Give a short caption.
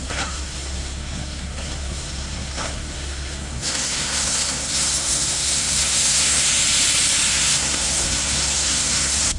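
Food sizzling as it fries, in several stretches that start and stop abruptly, over a steady low hum of the van's engine idling.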